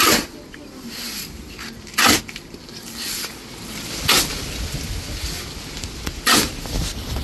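Four sharp, loud blows from a hand tool striking at an even working pace, about two seconds apart.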